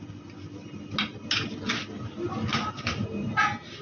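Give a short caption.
A handful of light, separate knocks and clinks, one of them ringing briefly, like kitchenware being handled.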